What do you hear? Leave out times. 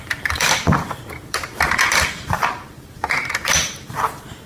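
LEGO pieces dropped one by one into a LEGO refrigerator model, landing with a series of sharp, irregular plastic clicks and clatters.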